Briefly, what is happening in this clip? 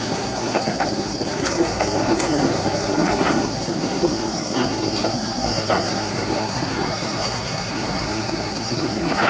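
JCB 3DX backhoe loader's diesel engine running steadily while its backhoe hydraulics dig and swing soil, with a few sharp clanks from the bucket and arm.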